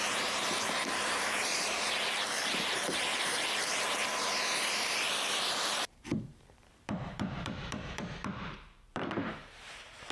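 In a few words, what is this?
router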